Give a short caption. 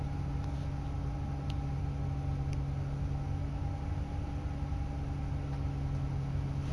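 Nova LFS articulated bus's diesel engine idling steadily, heard from inside the cabin, with two sharp clacks.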